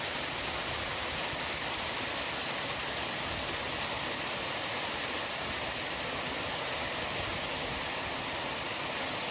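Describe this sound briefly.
Fountain water pouring down in a sheet and splashing into the pool below: a steady, even rush of falling water.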